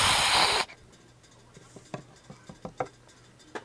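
A loud hiss-like rush lasting about a second at the start, then a few light clicks and taps as small plastic toy figures are handled and moved on a wooden floor.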